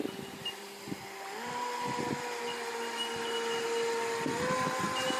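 Radio-controlled speedboat's motor running at speed, a steady pitched drone that steps up in pitch twice as the throttle is opened further.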